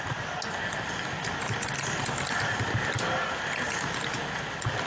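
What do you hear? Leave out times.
Arena crowd cheering and clapping, with clusters of sharp irregular claps over a steady background din.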